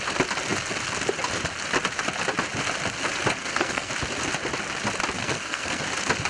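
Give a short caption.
Heavy hailstorm of golf-ball to tennis-ball sized hailstones: a dense, unbroken clatter of countless sharp impacts on the road and cars over a steady hiss.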